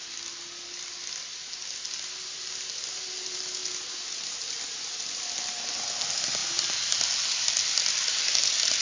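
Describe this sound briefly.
N-gauge model train running on superelevated track: a KATO ED79 electric locomotive hauling ten coaches.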